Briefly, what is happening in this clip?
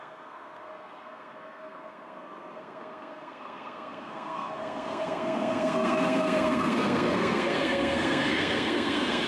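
Passenger train with double-deck coaches approaching and passing close by.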